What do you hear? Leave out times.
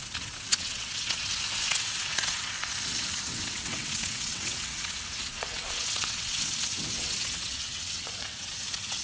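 Trigger fish frying in hot oil in a pan over a wood fire: a steady crackling sizzle, with the scrape of a slotted spatula turning the fish.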